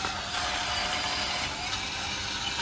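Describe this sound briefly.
Huina remote-control excavator running: a steady hum, with bursts of motor whirring as the boom, arm and bucket are worked.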